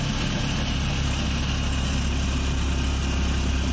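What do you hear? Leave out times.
Motorcycle tricycle's small engine running steadily under way, heard from inside the sidecar, with a continuous low hum mixed with road and wind noise.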